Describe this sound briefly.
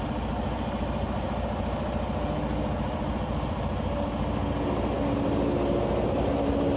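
Diesel truck engine idling steadily with a deep, even throb.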